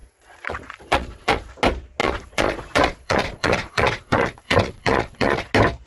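Hammer blows on wooden roof boards laid over pole rafters, a steady run of sharp strikes about three a second as the boards are nailed down, stopping shortly before the end.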